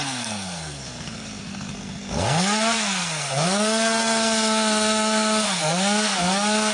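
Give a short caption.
Two-stroke chainsaw cutting tree branches. It revs to full throttle in four long bursts, each ending with a few quick throttle blips before falling back to idle.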